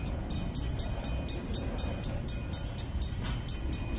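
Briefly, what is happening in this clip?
Freight train boxcars rolling past at a grade crossing: a steady rumble and clatter of steel wheels on the rails. Over it comes a rapid, even ringing, typical of the crossing signal's bell.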